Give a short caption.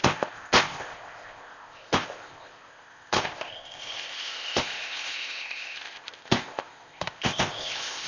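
Aerial firework shells going off in quick succession: many sharp bangs over a steady crackle. Four long whistles rise in, each sliding slowly down in pitch.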